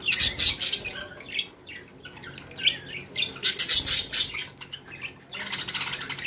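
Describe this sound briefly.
Budgerigars squawking in repeated loud bursts, the birds' reaction to a hand reaching into their cage.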